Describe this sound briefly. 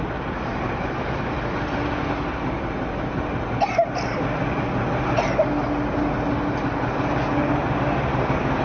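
Diesel shunter D9521 running, heard from on board.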